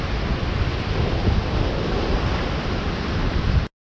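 Ocean surf breaking on a rocky shore, with strong wind buffeting the microphone. The sound cuts off abruptly to silence near the end.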